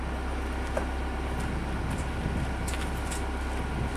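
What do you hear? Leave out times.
Steady low rumble of an idling car engine, with a few faint clicks over it.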